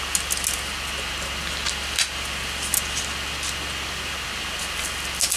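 Light taps and clicks of metal tweezers placing a paper sticker onto a planner page, with one sharper click about two seconds in and a few small ticks near the end, over a low steady hum.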